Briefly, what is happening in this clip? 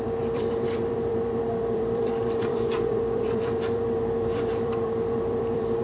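A steady, pitched electric hum from a kitchen appliance.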